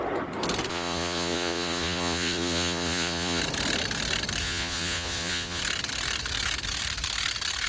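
An engine running steadily, starting suddenly about half a second in, with many faint clicks over it.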